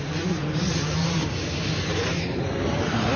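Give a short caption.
Motocross bikes racing past on a dirt track, their engines revving up and down through the gears.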